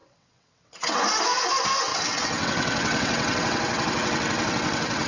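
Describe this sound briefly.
Kawasaki riding-mower engine starting.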